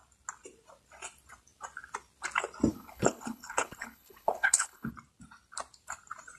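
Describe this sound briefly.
Close-up mouth sounds of eating chicken neck by hand: biting, chewing and wet lip smacks in quick irregular clicks.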